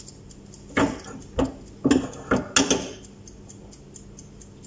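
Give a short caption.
Metal spoon clinking and scraping against a stainless saucepan, a foil tray and glass baking dishes in several short clusters, with a faint steady ticking underneath.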